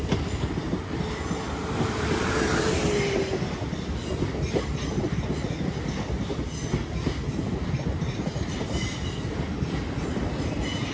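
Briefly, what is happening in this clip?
Three coupled Class 450 Desiro electric multiple units, a 12-car train, arriving and running slowly past at a platform, with a steady rumble of wheels on rail.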